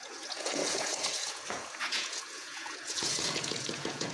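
Soaked rice and its soaking water pouring from a plastic bowl into a pot of milk, a splashing pour, with a quick patter of small clicks over the last second or so.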